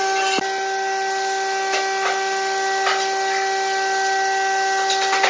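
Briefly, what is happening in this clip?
A workshop machine motor running with a steady whine.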